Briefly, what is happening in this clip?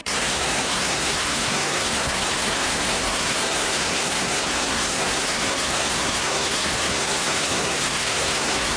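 Waterfall spilling down a rock wall into a pool.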